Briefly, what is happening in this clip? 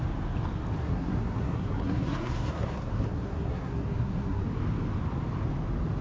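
River water rushing steadily past a rocky bank.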